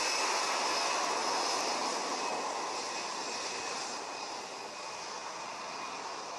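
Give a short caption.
Airbus A320 jet engines at takeoff power as the airliners roll down a wet runway: a steady roar that swells and fades.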